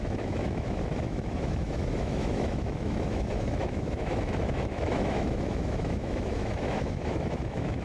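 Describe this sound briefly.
1985 Harley-Davidson Sportster 1000 Ironhead's air-cooled V-twin running steadily at road speed, under heavy wind noise on the microphone.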